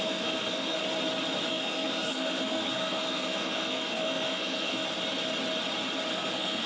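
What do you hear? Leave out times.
Metal lathe taking a continuous turning cut on a spinning metal workpiece with a carbide insert tool: a steady cutting hiss over the machine's running whine.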